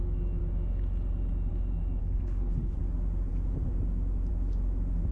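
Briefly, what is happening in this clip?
Loaded bulk carrier's main engine running steadily at dead slow ahead, heard as a continuous low rumble.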